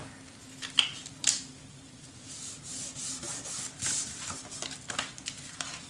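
A hand rubbing and smoothing paper on a tabletop, with a sharp knock at the start and a couple of crisp clicks and taps of paper and tools being handled.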